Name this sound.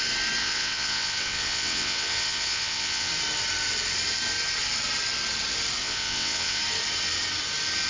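RC helicopter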